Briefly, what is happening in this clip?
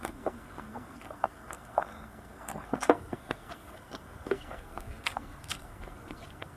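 Close-miked chewing and crunching of crispy lechon belly (roast pork belly with crackling skin), with many sharp crackles scattered through.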